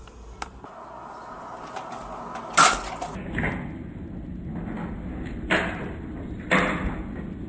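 Nerf foam-dart blaster with a revolving cylinder being cocked and fired: one sharp loud crack about two and a half seconds in, then several short plastic clacks about a second apart.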